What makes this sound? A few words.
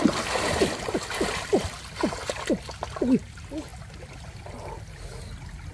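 water splashing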